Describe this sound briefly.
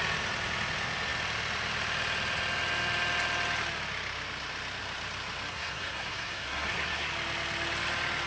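A vehicle engine running, its speed and pitch rising and falling a few times.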